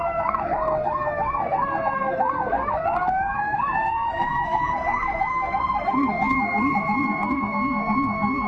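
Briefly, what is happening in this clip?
Fire engine's emergency sirens on an alarm run.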